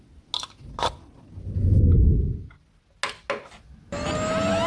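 Two sharp clicks of a plug going into a wall socket, then a low rumble that swells and fades. Two clicks of a desktop PC's power button follow, and the computer starts up: steady fan noise with a rising whine near the end.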